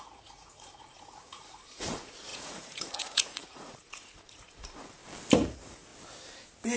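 Rustling, scraping and small knocks from a phone being handled and carried, with one sharp knock about five seconds in. Near the end a man starts humming a tune.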